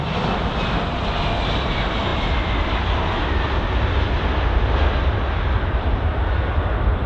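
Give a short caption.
Jet airliner on landing approach.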